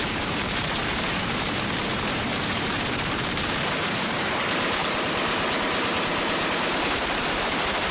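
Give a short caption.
Massed machine-gun fire, many guns firing at once in one continuous fusillade with no gaps between shots.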